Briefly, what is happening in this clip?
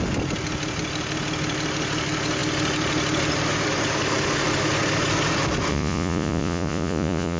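GM Trailblazer engine idling steadily with a constant misfire on cylinder number two, which the mechanic also takes for a massive exhaust manifold leak.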